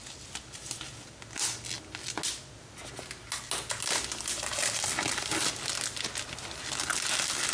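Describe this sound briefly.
Smartphone box packaging being opened by hand. Scattered clicks and soft rustling come first.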